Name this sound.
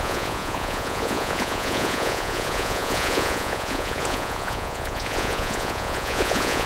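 water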